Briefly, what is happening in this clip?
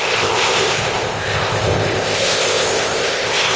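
Wind buffeting the microphone over open water, a loud steady rushing that swells in gusts.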